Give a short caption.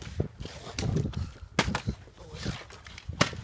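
Scattered sharp knocks and taps, about ten at irregular intervals, with indistinct low voices between them.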